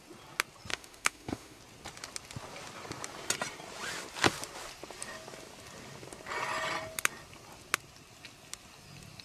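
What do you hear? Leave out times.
Bacon sizzling in a cast-iron skillet over a wood campfire, with frequent sharp pops and crackles from the fat and the fire.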